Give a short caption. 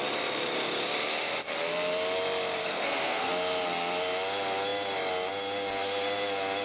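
Long-bar gas chainsaw running steadily at high speed as it cuts through a very large fallen tree trunk, its pitch wavering slightly under the load.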